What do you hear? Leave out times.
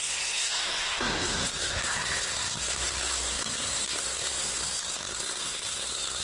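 Abrasive scraping on steel pipe in long stretches.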